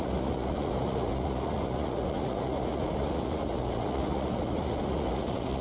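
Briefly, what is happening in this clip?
Ocean surf breaking against a rock ledge.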